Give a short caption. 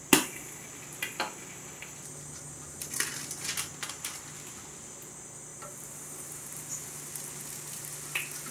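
Kitchen handling sounds.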